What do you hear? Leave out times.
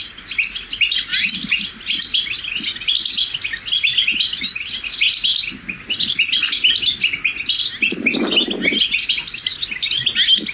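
European goldfinch twittering: a fast, unbroken stream of high chirps and trills.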